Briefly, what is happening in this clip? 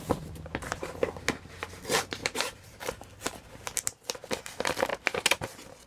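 Paper mailing envelope being opened and handled: irregular crinkling and rustling of paper with small tearing sounds.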